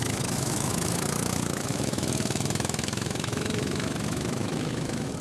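A pack of racing ride-on lawn mowers driving past at speed, many small engines running together in a steady, dense engine noise.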